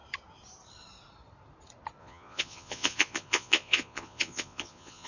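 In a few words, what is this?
monkey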